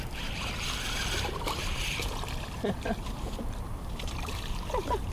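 Wind rumbling on the microphone, with a small fish splashing in the shallows as it is reeled to the bank.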